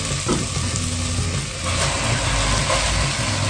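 A piece of seared beef and sliced onions sizzling steadily in the hot pressure cooker as the meat is lowered back into the pan.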